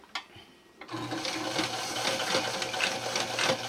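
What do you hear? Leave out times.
Electric sewing machine running, stitching through thick layers of webbing and camouflage netting with a steady motor hum and needle rattle.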